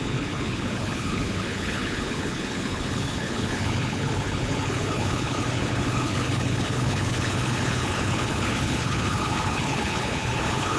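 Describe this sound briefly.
Steady mechanical noise from a powder-coating spray booth: the extraction fan running, with the hiss of compressed air from the powder spray gun.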